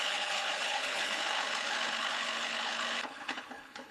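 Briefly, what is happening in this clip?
Electric mixer grinder running in a short burst, grinding green chillies, garlic, ginger, whole spices and salt dry in its steel jar to a coarse paste.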